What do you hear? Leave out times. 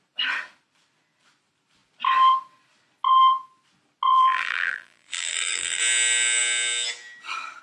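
Heavy exhalations from a woman working through mountain climbers, with an interval timer counting down.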